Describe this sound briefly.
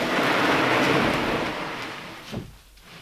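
A subfloor sheet knocks down onto the wooden floor joists.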